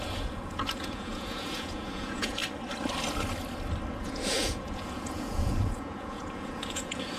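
Handling noises while magnet fishing: a few light knocks and scrapes, with one louder rushing noise about halfway through.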